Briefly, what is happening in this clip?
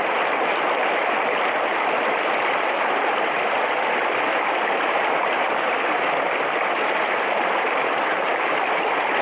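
Small stream of water running and splashing over rocks: a steady, even rush.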